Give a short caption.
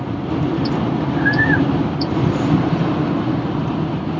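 Steady road and engine noise inside a car cruising at highway speed.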